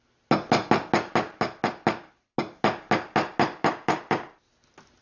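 A mallet striking the handle of a bevel-edge chisel, chopping a notch into a hardwood block: two runs of quick, sharp knocks, about five a second, with a short break between them.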